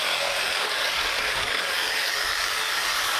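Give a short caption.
Corded reciprocating saw (Sawzall) with a construction blade running steadily, cutting through the nails and wood at a nailed joint in a stud wall's framing.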